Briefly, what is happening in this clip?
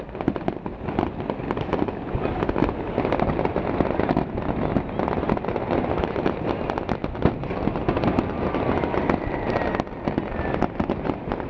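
Fireworks going off in a dense, continuous run: many sharp bangs and crackles overlapping without a pause.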